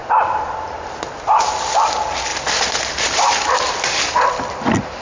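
A dog barking repeatedly, about seven short barks spaced irregularly, over a background hiss, with two sharp knocks near the end.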